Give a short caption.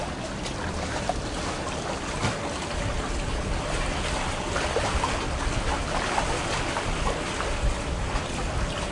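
Water rushing along the hulls of a sailing catamaran underway, with wind noise on the microphone.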